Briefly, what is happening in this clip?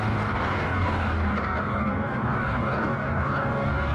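Formula Mazda race car's two-rotor Mazda rotary engine heard from the cockpit under hard acceleration, revs climbing and dropping back with each gear change over rushing wind noise.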